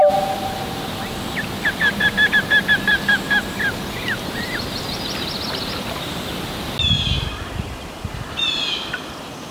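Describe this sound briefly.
Common loon giving long wailing calls.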